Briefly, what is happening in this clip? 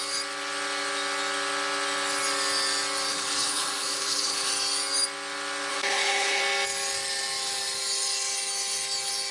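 Table saw of a combination woodworking machine running with a steady whine and cutting through wood in repeated passes: each cut is a long rush of sawing noise, with short breaks between.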